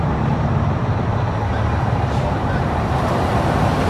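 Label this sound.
fire engine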